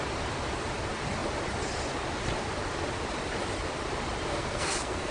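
Steady, even background hiss, with a brief faint scrape about five seconds in.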